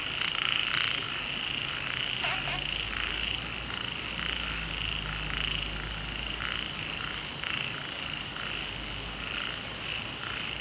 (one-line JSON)
{"title": "茅埔坑溼地公園, 桃米里, Taiwan - Frogs chirping", "date": "2015-08-11 19:41:00", "description": "Frogs chirping, Wetland\nZoom H2n MS+XY", "latitude": "23.94", "longitude": "120.94", "altitude": "470", "timezone": "Asia/Taipei"}